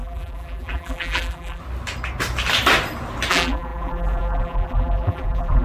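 Plastic cat-food bag rustling and crinkling as a cat pushes its head inside it, with two louder crinkles about two and a half seconds in.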